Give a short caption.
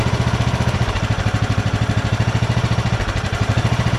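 Craftsman lawn tractor's engine running on a replacement Walbro carburetor while the carburetor is adjusted with a screwdriver.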